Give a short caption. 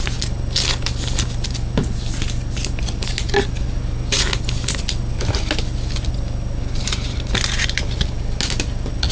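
Trading cards being slid into soft plastic sleeves and rigid plastic holders: faint, scattered rustling and scraping of plastic.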